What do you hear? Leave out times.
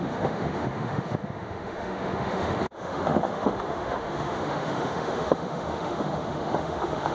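Jeep Grand Cherokee driving slowly on a gravel fire road: tyres crunching and popping over loose stones under a steady rumble of the vehicle, heard from inside the cabin.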